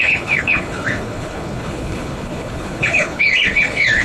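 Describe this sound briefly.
Small pet parrots chirping.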